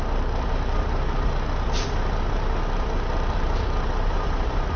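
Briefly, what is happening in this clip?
Heavy truck's diesel engine running steadily as it creeps along behind a semi, with road rumble and several brief air-brake hisses.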